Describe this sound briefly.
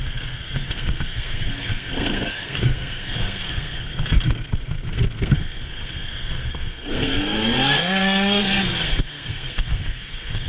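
Dirt bike engine under hard riding, its pitch climbing and dropping again and again as the throttle is opened and closed, with a constant low rumble underneath.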